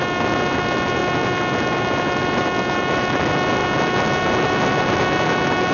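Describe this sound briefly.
Parrot Disco fixed-wing drone's electric motor and rear pusher propeller running at high throttle, heard from on board: a steady whine whose pitch barely changes, over a constant noisy hiss.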